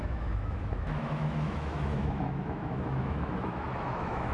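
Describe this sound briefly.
Cars driving past close by on a city street: a steady mix of engine and tyre noise from passing traffic.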